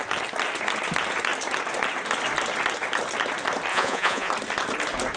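Audience applauding, with steady dense clapping throughout.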